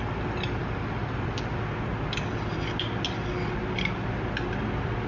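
A metal spoon clicking and scraping against a glass jar of chili crunch as it is scooped out: a string of light, sharp clinks, the loudest about three seconds in.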